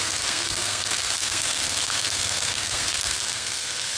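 Diced pork and freshly added shredded cabbage sizzling in a hot frying pan: a steady hiss with scattered crackling pops.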